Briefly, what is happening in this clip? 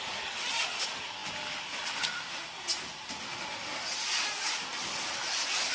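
A luggage wrapping machine turning a suitcase while plastic stretch film is pulled tight around it. The film crackles and rustles steadily, with frequent short sharp crackles.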